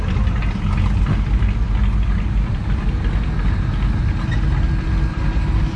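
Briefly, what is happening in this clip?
Classic car engines running at low speed.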